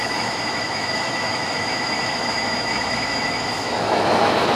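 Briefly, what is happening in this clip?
Large American Pacemaker engine lathe running, a steady machine rumble with a thin high whine.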